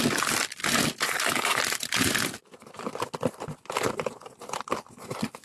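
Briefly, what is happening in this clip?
Parcel-packing handling sounds: cardboard boxes and packing materials being pressed, moved and rustled, with stretches of tearing and a few sharp knocks, broken by short pauses.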